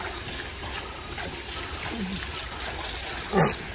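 A young elephant gives one short, loud trumpeting squeal near the end, over a steady low rumble.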